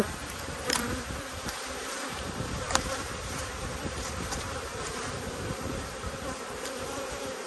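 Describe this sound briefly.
Honeybees in an opened hive buzzing steadily, a dense hum of many bees on the frames and in the air. The colony is agitated: cranky and flying, which the beekeeper wonders may mean it has gone queenless. A few light clicks come through the hum.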